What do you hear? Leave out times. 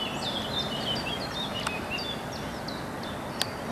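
Small birds chirping and twittering over a steady background hum of outdoor noise, with a few faint clicks.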